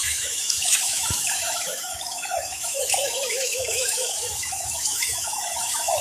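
Shallow seawater sloshing and trickling around someone wading through it, with a few faint clicks.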